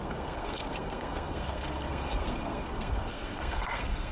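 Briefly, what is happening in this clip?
Hands handling raw spice-rubbed chicken on sliced onion in a tray: scattered light taps and clicks against the tray, with a few louder short handling noises.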